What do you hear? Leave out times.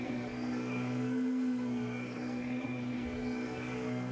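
Kirby Avalir upright vacuum running on carpet: a steady motor hum with a thin high whine on top, its level swelling and dipping slightly as the head is pushed back and forth.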